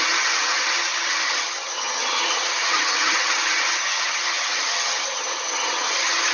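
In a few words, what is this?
table saw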